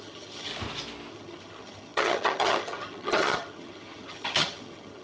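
A refrigerator being opened and food put back and taken out: a few quick clicks and knocks about two seconds in, a sharp louder knock a second later, and one more click near the end.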